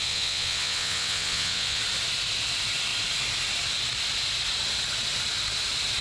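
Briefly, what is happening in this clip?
CNC plasma cutter's torch cutting through metal plate: a steady hiss with a high-pitched edge that holds at an even level.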